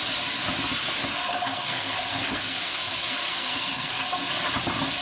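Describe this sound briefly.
Sliced zucchini and fried tofu sizzling in hot oil in a nonstick wok, loud and steady, while a plastic spatula stirs and scrapes against the pan.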